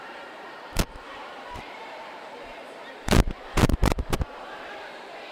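Sharp bangs over the steady murmur of a crowd in a large echoing room: one about half a second in, then a rapid cluster of five or six louder ones about three seconds in.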